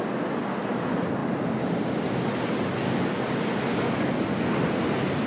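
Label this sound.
ocean surf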